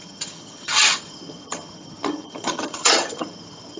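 Scattered clicks and rustling from handling, with louder rustles about a second in and about three seconds in, over a faint steady high-pitched whine.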